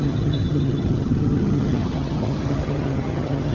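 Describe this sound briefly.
Street traffic.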